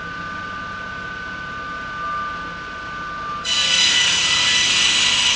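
Auto-feeding board cutting saw running with a steady high whine. Nearly three and a half seconds in, the saw cuts a board fed through by its rollers, a much louder cutting noise lasting a couple of seconds.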